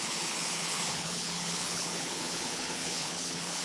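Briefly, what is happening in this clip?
Atom X20 HVLP spray gun hissing steadily as it lays down a pearl midcoat, the trigger held in long passes.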